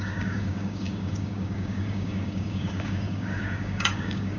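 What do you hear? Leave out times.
Eating by hand from a steel plate.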